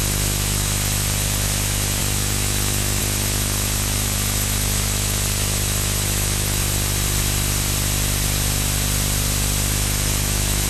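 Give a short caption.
Steady hiss with a low hum and a faint high whine, unchanging throughout, with no other sound.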